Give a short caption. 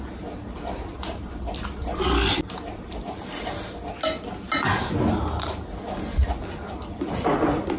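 Metal spoons clicking against glass plates at irregular moments, with close mouth sounds of chewing a crisp puffed-rice snack mix (chatpat).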